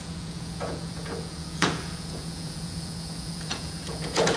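Hand PEX crimp tool being set on crimp rings and squeezed: a few scattered metal clicks and clunks, the sharpest about one and a half seconds in and a small cluster near the end.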